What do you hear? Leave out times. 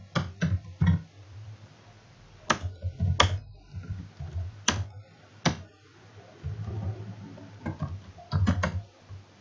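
Computer keyboard being typed on slowly.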